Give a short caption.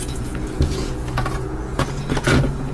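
Light clicks, taps and knocks of a printed circuit board being handled and repositioned on a workbench.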